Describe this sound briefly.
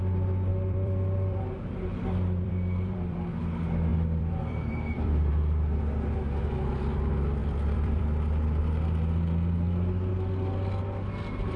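Drift car's engine heard from inside the cabin, revving up and down hard with tyre squeal during a drift.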